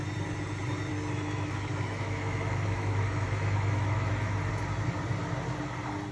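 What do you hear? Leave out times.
Indesit slim front-loading washing machine on its spin cycle.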